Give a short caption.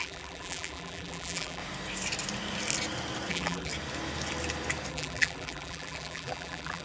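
A cat biting off and chewing blades of cat grass: irregular crisp snaps and crunches over a low steady hum.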